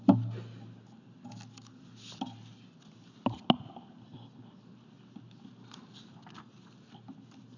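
Handling noise on the podium microphones as they are touched and adjusted: a few sharp thumps and knocks, the loudest under half a second in and a pair about three and a half seconds in, with lighter ticks between. A low steady hum runs underneath.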